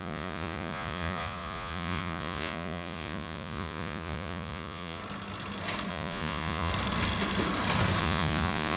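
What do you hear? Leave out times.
Lionel O gauge electric toy train running on tinplate track: a steady motor hum with the wheels rolling and clicking along the rails. It grows louder for a while.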